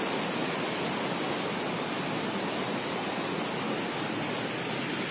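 Loud, steady rushing of the Ganga (Bhagirathi) river's fast white-water rapids.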